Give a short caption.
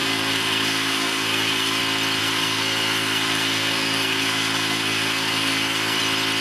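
Pressure washer running steadily: a constant machine drone under the hiss of the high-pressure water spray.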